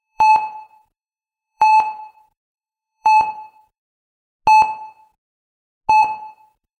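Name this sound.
heart rate monitor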